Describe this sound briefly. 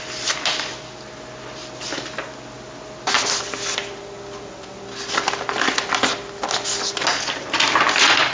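Sheets of paper rustling and crinkling as they are handled and leafed through, in short irregular bursts.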